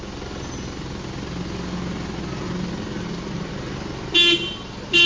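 Mazda BT-50's car horn sounded in two short toots less than a second apart, over the steady idle of its 2.5-litre diesel engine.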